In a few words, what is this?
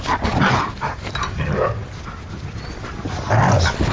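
dog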